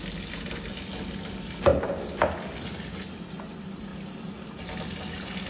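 Tap water running steadily and splashing onto a plastic coffee-machine drip tray, with two sharp knocks about two seconds in.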